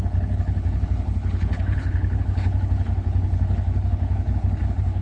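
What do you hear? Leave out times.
ATV engine running steadily under way.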